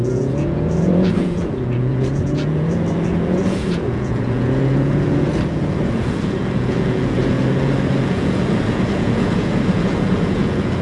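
Ford Focus ST's turbocharged 2.0-litre four-cylinder accelerating through the gears of its manual gearbox, heard from inside the cabin: the engine note climbs, drops back at each upshift and climbs again, about three times.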